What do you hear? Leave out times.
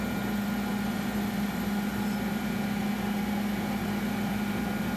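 Belt grinder running steadily, a constant motor hum with a high whine over it, as a thin steel chef's knife blade is ground against the belt to cut its edge bevels. It starts and stops abruptly.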